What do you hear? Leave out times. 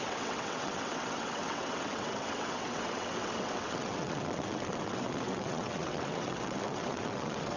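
Engine and propeller of an ultralight aircraft running steadily in flight, heard from on board as a loud, even drone with rushing air.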